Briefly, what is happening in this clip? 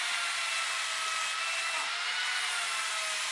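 Angle grinder with a buffing disc running against stainless steel: a steady motor whine over a gritty hiss, its pitch sagging and rising as the disc is pressed and eased on the metal.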